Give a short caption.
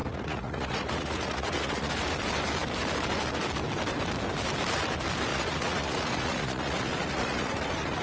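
Wind blowing on the microphone: a loud, steady rush with no breaks.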